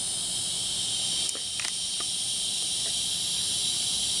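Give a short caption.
A dense, high-pitched daytime insect chorus, a steady hiss-like buzz that slowly grows louder, over a faint low hum.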